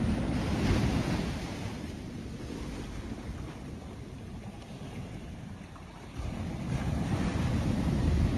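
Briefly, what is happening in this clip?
Ocean surf breaking and washing up a beach, a steady rushing noise that swells and eases.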